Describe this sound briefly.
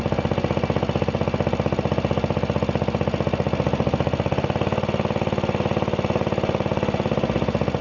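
Old Briggs & Stratton single-cylinder engine on a homemade walk-behind tractor, running steadily with a rapid, even firing beat. Its speed is set by hand on a simple throttle, with no governor.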